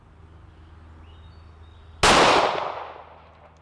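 A single gunshot from a Smith & Wesson Governor revolver firing a .45 Long Colt cowboy-action round, about two seconds in. It is a sharp crack followed by a fading echo.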